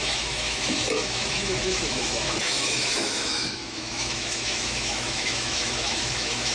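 Ganesh CB-32M Swiss-style CNC lathe running under flood coolant: a steady wash of cutting oil pouring and splashing over the work zone, over a low machine hum. Two sharp clicks come about a second and a half apart near the start.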